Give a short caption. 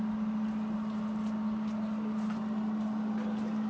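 Gas torch burning steadily, with a hum at one pitch over a hiss, as it heats steel hydraulic hose fittings to loosen a stuck hose.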